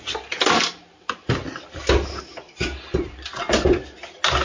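Irregular short knocks, clicks and rattles of a desktop PC's sheet-metal case and plastic parts being handled as an IDE ribbon cable is worked loose. The loudest knock comes a little under a second in.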